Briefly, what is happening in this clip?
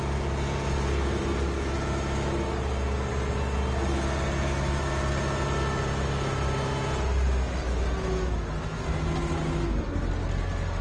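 Ursus C-360 tractor's four-cylinder diesel engine running under load while pulling a cultivator, heard from inside the cab.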